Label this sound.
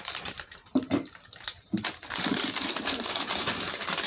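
snack packet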